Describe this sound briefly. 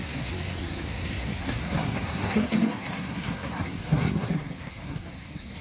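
Komatsu PC210LC hydraulic excavator's diesel engine running under load while the bucket digs into broken stone, with scattered knocks and rattles of rock against the bucket and the pile.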